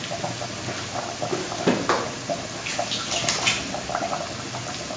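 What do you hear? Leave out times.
Rice sizzling as it fries in rendered pork fat in a large aluminium pot, with scattered knocks and clinks of kitchenware, among them a wooden spoon stirring against the pot.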